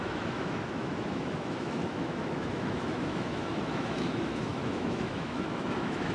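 Alco RS32 diesel locomotive's V12 engine running steadily as it creeps along at low speed, mixed with wind noise on the microphone.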